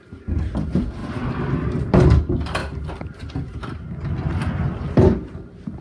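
Rustling and rubbing close to the microphone with two sharp bangs about three seconds apart, typical of closet doors being pushed open and shut during a search.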